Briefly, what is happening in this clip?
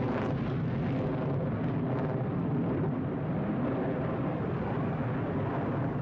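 Low-flying military aircraft passing overhead.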